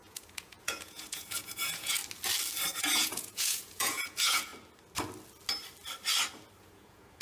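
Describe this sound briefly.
Rice-batter pancake (appam) cooking on a hot cast-iron pan.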